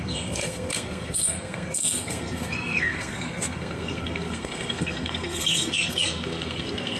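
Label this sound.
bird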